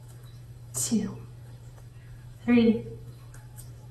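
A woman speaking softly, two short words about a second in and near three seconds, over a steady low hum.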